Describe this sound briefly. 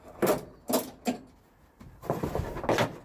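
Handling noise from a bungee cord being stretched across plastic knapsack sprayers and hooked in place. A few sharp knocks and clacks come first.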